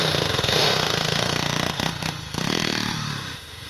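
Yamaha Warrior 350 ATV's single-cylinder four-stroke engine running close by, with a few knocks around two seconds in. The engine sound drops briefly near the end, then picks up again.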